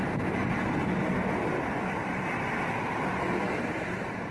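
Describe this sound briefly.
Wind buffeting the microphone over a low outdoor rumble.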